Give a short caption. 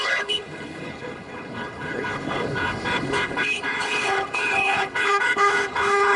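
Many car horns honking together from a slow motorcade, overlapping into a loud, chord-like blare.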